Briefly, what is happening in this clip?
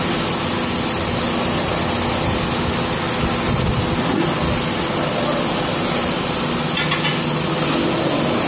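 Tire shop machinery running with a steady hiss of air and a faint hum as a tire changer is worked, with a few sharp metal knocks as the tire bead is levered over the rim.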